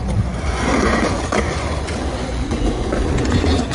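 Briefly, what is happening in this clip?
Skateboards on concrete: wheels rolling, with a series of sharp clacks as boards are popped, hit the ground and land.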